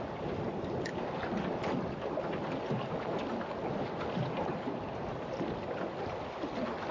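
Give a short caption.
Wind buffeting the microphone over water lapping around a small boat, a steady rushing noise with a few light knocks.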